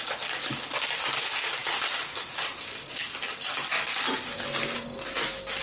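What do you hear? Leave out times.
Aluminium foil crinkling and crackling as a foil parcel is pulled open by hand.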